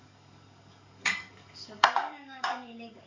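Three sharp clatters of a spatula and plastic parts knocking against a countertop blender jar as batter is scraped in. They come about a second in, then twice more within the next second and a half, the middle one loudest.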